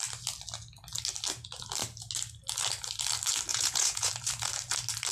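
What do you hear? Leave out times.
A small plastic seasoning sachet crinkling in the fingers as it is shaken and squeezed over food, in irregular bursts of crackling.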